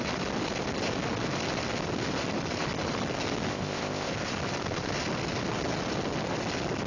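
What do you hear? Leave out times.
Steady, even rush of aircraft engine and airflow noise, heard from aboard an aircraft in flight, with no change in level.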